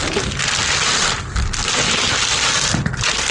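Stiff brown wrapping paper crinkling and rustling as a new motorcycle roller chain is handled on it and dragged off it, with the chain's links clinking. The rustling comes in two long stretches with a short pause between them.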